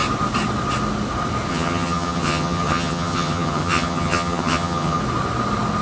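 Paintbrush loaded with white fabric paint stroking over cloth: faint, short scratchy strokes about two a second, stopping about four and a half seconds in. A faint steady whine runs underneath.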